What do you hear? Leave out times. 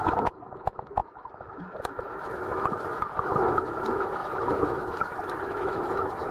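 Muffled underwater sound from a camera held below the surface while snorkeling: a continuous gurgling, sloshing wash of water that swells and dips.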